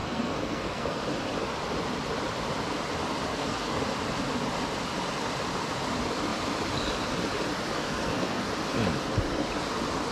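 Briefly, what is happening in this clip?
Steady rushing of a small mountain stream spilling over a short rock cascade into a pool.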